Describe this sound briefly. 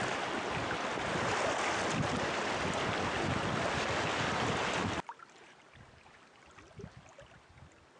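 Strong wind buffeting the microphone over choppy lake water washing against the shore.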